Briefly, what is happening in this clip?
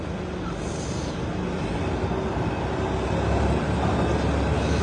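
Forklift engine running steadily under load as it moves a car on its forks, growing gradually louder.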